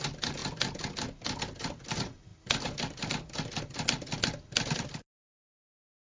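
Typewriter keys typing in a fast run of clacks, with a short pause about two and a half seconds in before the typing resumes. It stops abruptly a little after five seconds.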